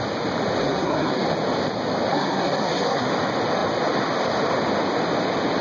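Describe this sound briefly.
Ocean surf washing over a flat rock shelf, with small waves breaking on the rocks.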